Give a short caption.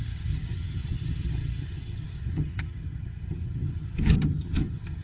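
Ford 7.3-litre Power Stroke turbo-diesel V8 idling with a steady low rumble.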